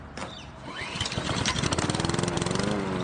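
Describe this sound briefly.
Lawn mower engine being pull-started: a low sputter with a couple of sharp pulls.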